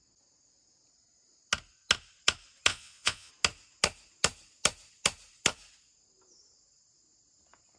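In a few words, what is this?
hammer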